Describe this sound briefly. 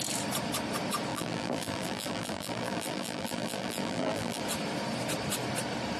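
Light metallic clinks and knocks from steel truck parts and an aerosol can being handled.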